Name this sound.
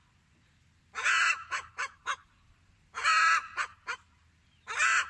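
chicken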